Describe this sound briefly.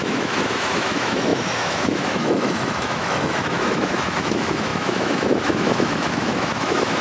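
Road and traffic noise from a car driving along a city street, with wind on the microphone; a steady, even noise.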